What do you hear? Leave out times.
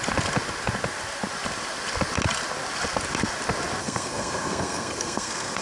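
Electric dirt bike rolling over a bumpy dirt track: irregular knocks and rattles from the bike as it hits the bumps.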